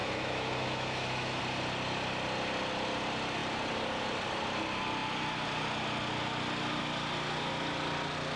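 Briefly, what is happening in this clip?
Diesel engines of heavy-haulage trucks running steadily at low speed.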